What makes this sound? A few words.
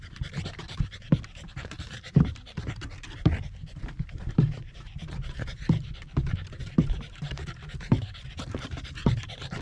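footsteps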